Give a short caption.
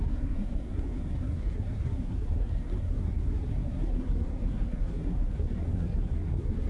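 Steady low engine and road rumble from inside a moving car.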